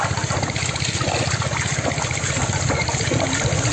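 Water splashing and sloshing as men wade through a shallow pond, with a steady low hum underneath.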